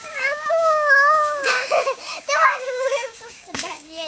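A young child's high-pitched whining cry: one long drawn-out wail, then shorter, breathier cries, with a brief knock near the end. The child is upset in a squabble with another child.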